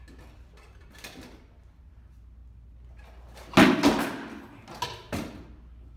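Sword blows striking shields and armour in armoured sparring. Four sharp knocks come in two quick pairs starting about three and a half seconds in, and the first is the loudest.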